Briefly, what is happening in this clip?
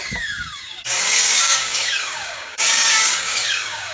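A power saw cutting wood in a series of loud bursts, each with a falling whine. After a short quieter stretch with a few scattered knocks, a table saw runs steadily and loudly, its pitch rising and falling slowly with the load.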